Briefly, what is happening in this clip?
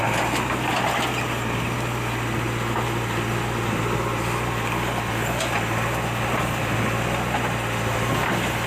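JCB 3DX Xpert backhoe loader's diesel engine running steadily under working load.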